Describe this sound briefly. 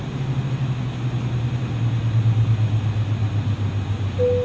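Cabin drone of an Embraer 175's GE CF34-8E jet engines, a low hum falling slowly in pitch as they wind down.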